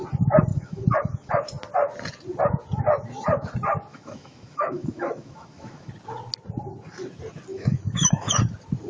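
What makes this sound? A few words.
dog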